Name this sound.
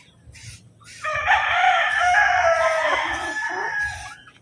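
rooster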